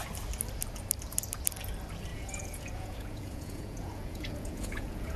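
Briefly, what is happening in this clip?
Mute swans dabbling and feeding among floating dry reeds: small water drips and splashes with many little sharp clicks, thickest in the first two-thirds, over a steady low rumble.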